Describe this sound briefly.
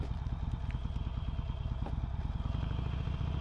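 Harley-Davidson Sportster's V-twin engine running under the rider, with an uneven, choppy beat through a turn.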